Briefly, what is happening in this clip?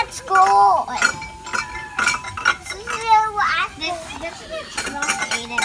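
Children playing on a playground, calling out and shrieking in short bursts, with many sharp clicks and clinks among them.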